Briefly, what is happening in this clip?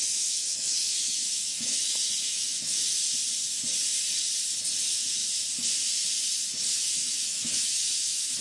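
Miniature-gauge steam locomotive with a loud, steady hiss of escaping steam.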